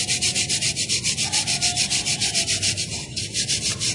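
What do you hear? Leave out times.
Gritty dirt-and-sand mix being rubbed and crumbled, a dry rasping scrape.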